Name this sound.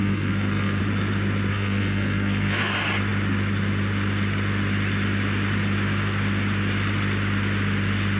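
electrical hum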